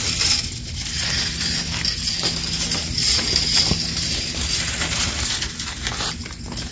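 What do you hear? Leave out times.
Irregular rustling and crinkling of pepper plant leaves and handling noise as a person moves along a trellis row from one post to the next.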